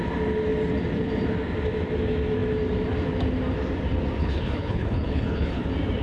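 SBB Re 460 electric locomotive running with a train of passenger coaches: a loud, steady rumble of the train with a whining tone from the locomotive's drive over it.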